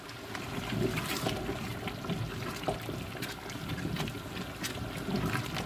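A spoon stirring through thick, simmering tomato stew in a large pot: wet, irregular sloshing and bubbling with scattered small clicks and knocks.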